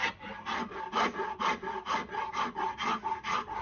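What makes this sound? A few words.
hand file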